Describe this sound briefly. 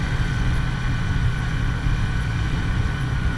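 AJS Tempest Scrambler 125 single-cylinder four-stroke engine running steadily under way, mixed with road and wind noise, with a few short sharp clicks.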